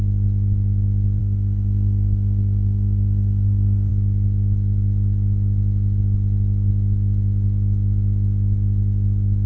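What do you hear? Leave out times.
Steady low electrical hum, one unchanging tone with a few fainter overtones and nothing else rising above it.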